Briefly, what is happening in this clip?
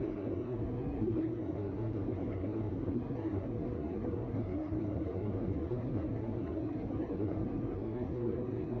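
Metrolink commuter train running at speed, heard from inside a passenger car: a steady rumble with a constant low hum running through it.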